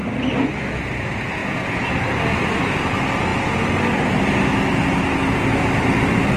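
Marais micro-trenching machine running steadily, its wet saw blade grinding a narrow slot through concrete pavement over the drone of its engine.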